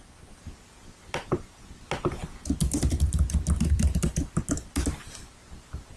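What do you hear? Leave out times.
Typing on a computer keyboard in quick runs of keystrokes.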